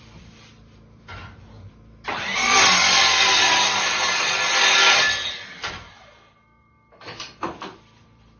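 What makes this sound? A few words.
miter saw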